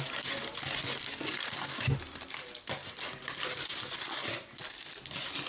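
Wax-paper trading card packs crinkling and rustling as they are handled and pulled from a cardboard display box, with a few light knocks of packs against the box.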